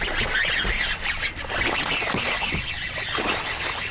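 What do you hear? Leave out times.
Water splashing as a lure is worked across calm water.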